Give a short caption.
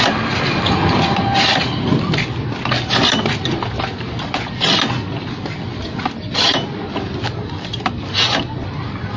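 Irregular metal clicks, clinks and scraping as a coil spring is handled on a shock absorber clamped in a threaded-rod coil spring compressor.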